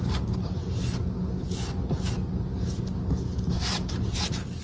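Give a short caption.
A flat metal spatula spreads glue over a Birkenstock cork footbed and a new black sole, making many short, irregular scraping and rubbing strokes. A steady low hum runs underneath.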